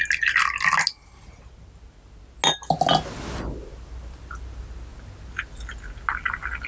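Tea poured from a glass fairness pitcher into a cup, a short splashy trickle with light glass clinks. About two and a half seconds in comes a sharp clink and a brief hiss, and near the end hot water starts trickling into a small Yixing clay teapot.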